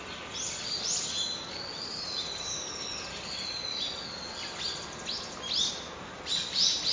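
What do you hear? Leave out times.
Small birds chirping and twittering.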